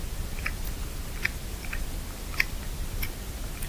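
Light, irregular clicks, roughly one every half second to second, from a baitcasting reel and rod being worked during a slow lure retrieve, over a faint low rumble.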